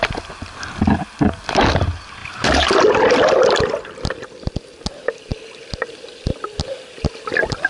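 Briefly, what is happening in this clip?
Sea water splashing and sloshing around an action camera held at the surface in shallow surf. The camera dips in and out of the water, giving muffled, gurgling stretches between louder splashes, with many short sharp clicks and knocks of water and handling against the housing.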